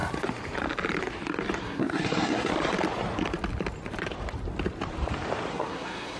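Irregular clicks, knocks and rustling as goats crowd close around the camera and take food from a hand.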